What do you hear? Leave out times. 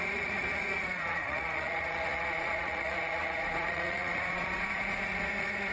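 Racing kart's engine heard close up from the kart itself, its pitch climbing on the straights and dropping away into the corners, over and over through the lap.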